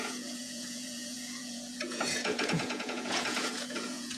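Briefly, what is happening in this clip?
Paratha frying on a black iron pan over a gas burner, with a light sizzle. Metal tongs click against the pan a few times as the flatbread is lifted and turned. A steady low hum runs underneath.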